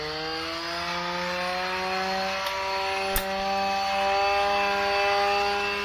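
Weapon motor of a 1 lb antweight horizontal-spinner combat robot whining as the spinning blade winds up in pitch, then holds a steady spin and sags slightly near the end. A sharp knock comes about three seconds in, and a few quick knocks near the end as the spinning blade strikes something.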